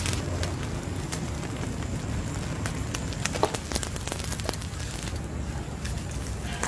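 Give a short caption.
Wood campfire burning, crackling with many quick pops and snaps.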